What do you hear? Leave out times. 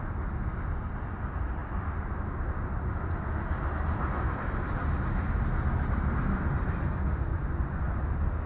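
Hopper cars of a Canadian Pacific coal train rolling past: steel wheels on the rails making a steady, loud low rumble.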